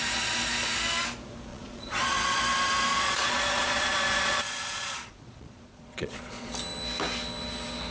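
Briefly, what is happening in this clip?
Small electric motors and plastic gearing of a motorised Lego Technic skid steer and truck whirring, stopping and starting several times with short pauses between spells.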